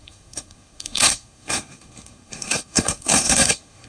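Utility knife cutting the packing tape on a cardboard shipping box: a series of short scratchy rasps, the loudest about a second in and a quick run of them near the end.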